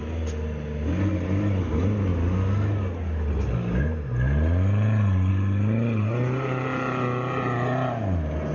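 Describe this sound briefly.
Off-road 4x4 jeep engines revving hard in repeated rising and falling bursts as the jeeps claw up steep dirt slopes under load.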